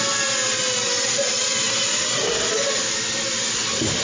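Micro FPV racing quad's small motors and propellers buzzing in a high whine, the pitch wavering up and down as the throttle changes.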